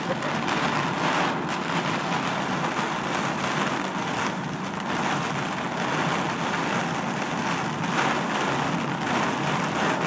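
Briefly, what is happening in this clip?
Heavy rain hitting a moving car's windshield and roof, heard from inside the cabin as a dense steady hiss, with road noise beneath.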